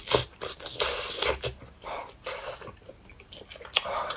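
Close-miked eating sounds: a person sucking in and chewing strands of roast chicken, with a run of irregular wet smacks and mouth clicks.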